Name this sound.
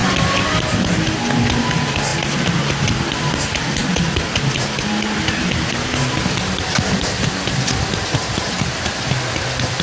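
clicks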